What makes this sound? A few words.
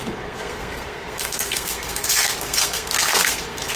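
card pack wrapper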